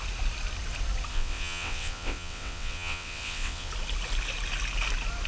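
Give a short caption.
Kayak paddling on open water.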